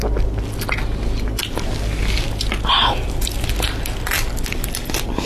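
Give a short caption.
Whole cooked shrimp being pulled apart and peeled by gloved hands: an irregular run of sharp crackles and snaps of shell.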